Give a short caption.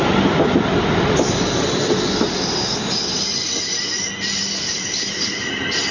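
Train moving along the rails with wheel squeal: steady high tones over running noise.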